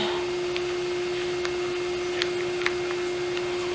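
A steady hum at one pitch, with a couple of faint clicks about two and a half to three seconds in.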